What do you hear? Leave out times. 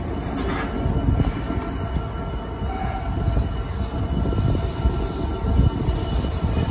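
DB Cargo Class 66 diesel-electric locomotive hauling a train of hopper wagons as it comes past. Its EMD two-stroke V12 diesel runs over the rumble of wheels on the rails, growing a little louder as it draws near.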